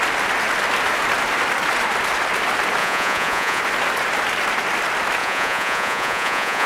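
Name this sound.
applause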